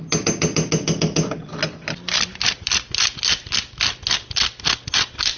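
Handheld glass spice grinder twisted to grind pepper into a saucepan: a quick run of dry clicks, about five a second, which gets louder and more even from about two seconds in.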